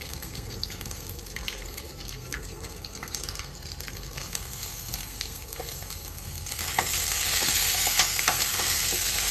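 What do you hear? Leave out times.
Coconut oil sizzling in a kadhai with mustard seeds, curry leaves and asafoetida, a tadka being tempered, while a metal spoon stirs and scrapes through the pan with scattered crackles and clicks.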